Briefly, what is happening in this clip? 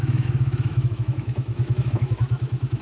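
Small motorcycle engine running steadily with a low, fast pulsing.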